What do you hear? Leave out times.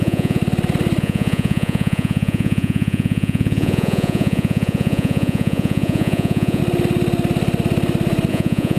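Small engine of a youth snowmobile running close by, with rapid, even firing pulses.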